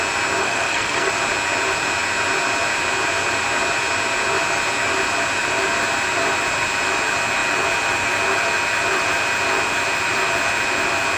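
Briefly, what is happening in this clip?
A high-speed rotary grinder with a small grinding stone runs with a steady high whine and a hiss of grinding against a WSK 125 gearbox main shaft spinning in a lathe under power feed. The stone is just beginning to take metal off the worn journal, throwing sparks.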